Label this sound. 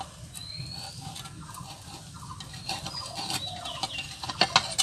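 chicken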